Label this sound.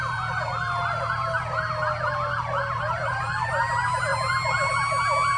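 siren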